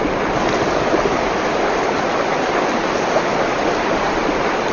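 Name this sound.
stream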